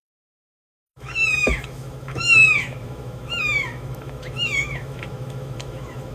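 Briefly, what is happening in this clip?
Very young kittens mewing.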